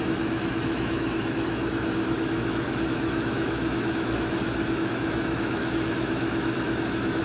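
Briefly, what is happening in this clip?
An engine running steadily at one pitch.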